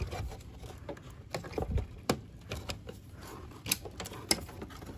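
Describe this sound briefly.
The plastic upper grille of a 2012 Camaro's front bumper cover being pulled out of its plastic retaining clips by hand: irregular clicks, snaps and rattles as the tabs pop loose.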